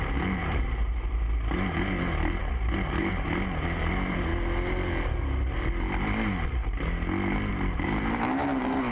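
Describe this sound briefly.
Dirt bike engine under hard riding, heard up close from the bike itself.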